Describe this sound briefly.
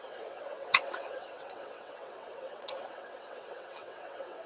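Scattered sharp clicks of someone working a computer, over a steady low room hum.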